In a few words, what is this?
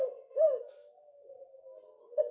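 dove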